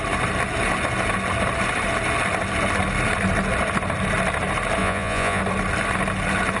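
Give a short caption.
Supercharged big-block Chevrolet V8 of a blown alcohol dragster idling steadily, heard close up from on board the car.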